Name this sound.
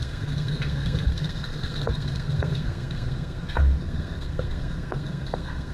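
machine hum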